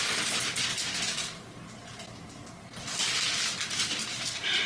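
Plastic wrapping on a large boxed vanity mirror crinkling as the mirror is handled, in two short bursts.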